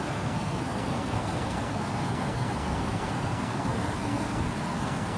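Heavy downpour mixed with small hail falling on roofs and a sheet awning, a steady, even hiss.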